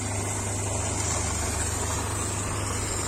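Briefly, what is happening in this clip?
Motor-driven high-pressure water pump running steadily with a low hum, under the even hiss of its water jet blasting into a sand bank to cut the sand loose.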